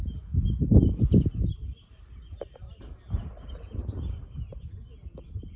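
A small bird chirping repeatedly in short, high, evenly spaced calls, over a low, gusty rumble that is loudest about a second in and fades after about two seconds.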